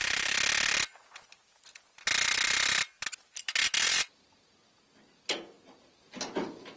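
Two loud, harsh rasping noises, about a second and under a second long, then a quick run of clicks and a few sharp metal clicks from hand tools worked on the car's grille.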